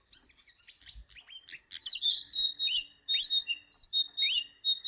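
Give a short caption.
A sikatan emas, a Ficedula flycatcher, singing long runs of rapid, high chirping notes, with a few short pauses between the runs.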